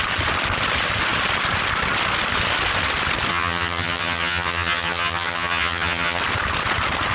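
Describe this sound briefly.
Steady rushing noise of a motorcycle on the move, wind and road hiss over a low engine rumble, easing briefly about a quarter of a minute in.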